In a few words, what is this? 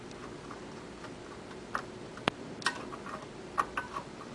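button wrapping machine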